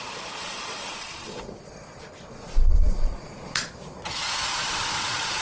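Blowtorch flame hissing steadily, then stopping for about two seconds, during which there is a dull thump and a sharp click, before the hiss comes back a little louder.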